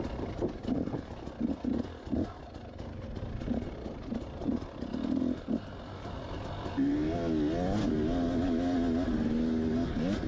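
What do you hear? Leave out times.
Husqvarna TE300 two-stroke enduro engine being ridden, blipping on and off the throttle in short irregular bursts.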